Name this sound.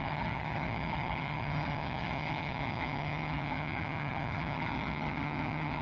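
jet engine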